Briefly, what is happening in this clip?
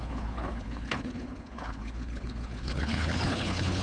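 Demolition derby car's engine revving hard over and over, its pitch climbing and dropping, with scattered knocks and clatter.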